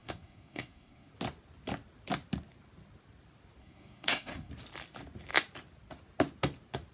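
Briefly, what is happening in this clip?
Sticky homemade glue slime being poked, pressed and pulled by hand on a tabletop, giving a run of short, sharp clicks and pops as the fingers stick and pull away.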